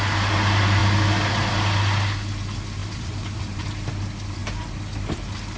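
Hotpoint WMFUG 942 washing machine mid-cycle on a Cotton 60 programme: a steady low hum with a rush of water that stops about two and a half seconds in, after which the hum carries on more quietly.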